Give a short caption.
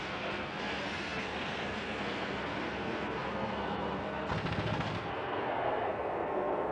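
Sustained rapid automatic gunfire, shot after shot in quick succession, with the sound changing abruptly a few times.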